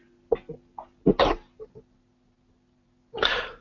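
A man making a few short throat and nose noises, like a stifled sneeze or cough, the strongest about one and a half seconds in, then a breath in just before he speaks again, over a faint steady electrical hum.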